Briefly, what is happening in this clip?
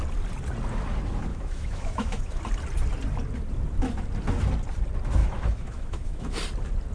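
Wind buffeting the microphone on a small open boat at sea, a steady low rumble, with trickling water and a few scattered knocks and clatters from handling gear on deck.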